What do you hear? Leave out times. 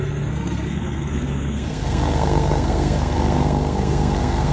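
Boeing B-17 Flying Fortress's four radial engines running as it passes overhead.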